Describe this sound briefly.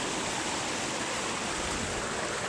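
Shallow mountain stream rushing over rocks and small cascades in a steady flow.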